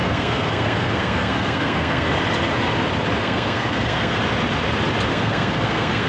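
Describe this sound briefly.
Road traffic at a busy intersection heard from a motorcycle waiting at a red light: a steady wash of engine and road noise.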